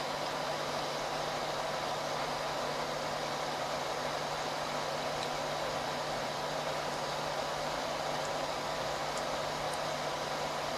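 Steady background hiss with an even low hum, unchanging throughout: the room tone of a recording microphone while nothing else happens.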